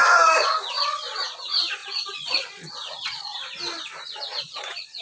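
Heritage chickens calling in their pens: a rooster's crow trails off in the first second, then many short, high calls falling in pitch, clucks and chirps from the flock.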